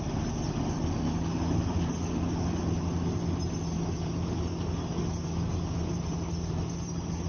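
Combine harvester running steadily as it cuts and threshes a standing rice crop: an even engine hum under a constant high hiss.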